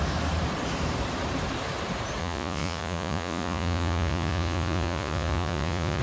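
Semi truck engine running at low revs: a steady low rumble, with a low hum firming up about three and a half seconds in.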